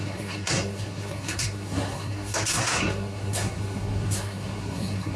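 Chicken being breaded by hand in a tray of flour, with scattered knocks and clatter from the pieces and wire baskets against the breading table. A steady hum of kitchen equipment runs underneath.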